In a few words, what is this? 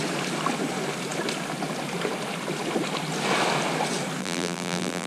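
waves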